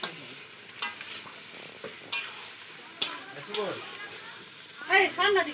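A long metal spatula stirs and scrapes chicken and potato curry frying in a large aluminium pot over a wood fire. It clinks sharply against the pot about once a second over a steady sizzle. A brief voice near the end is the loudest moment.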